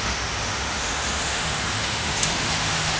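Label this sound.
rain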